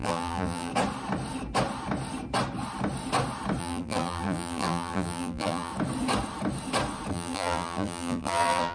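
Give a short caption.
Epson EcoTank ET-3850 inkjet printer printing a color copy.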